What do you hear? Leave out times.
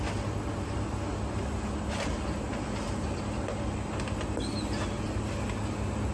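DSNY rear-loader garbage truck running at the curb with a steady low drone.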